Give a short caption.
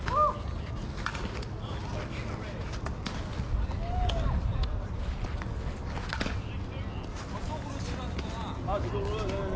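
Wind rumbling on the microphone, with faint distant voices and a handful of sharp knocks spread through, about five in all.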